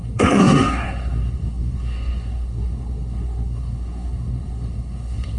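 A man's short sigh, falling in pitch, about half a second in, over a steady low hum. A few faint ticks come later.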